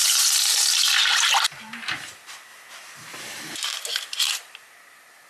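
Water poured from a measuring cup into a hot, just-seared pan, hissing and sizzling, cutting off abruptly about one and a half seconds in. Then a small plastic seasoning packet crackles as it is torn open, and a single sharp click comes near the end.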